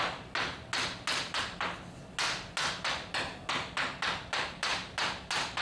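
Chalk tapping and scraping against a blackboard as numbers and brackets are written: a quick, uneven run of sharp knocks, about three a second.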